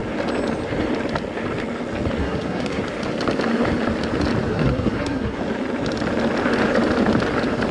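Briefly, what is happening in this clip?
Mountain bike rolling fast down a dirt and gravel trail, making a steady rushing noise from the tyres and bike. A few sharp knocks come from bumps.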